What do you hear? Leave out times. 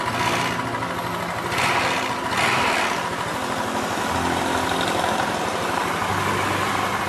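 Yamaha Mio Sporty scooter's small single-cylinder four-stroke engine idling steadily.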